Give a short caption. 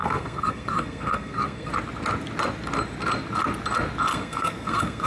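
The threaded forcing screw of a gear puller being turned down by hand.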